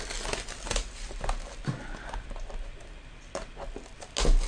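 Clear plastic shrink wrap crinkling and tearing as it is pulled off a trading card box, in scattered crackles with a louder rustle about four and a half seconds in.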